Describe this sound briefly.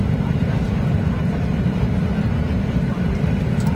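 Steady low rumble inside the cabin of a Boeing 737-800 taxiing after landing, from its CFM56 engines and rolling gear.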